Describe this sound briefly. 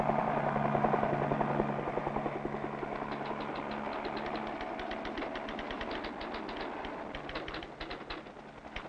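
City street noise.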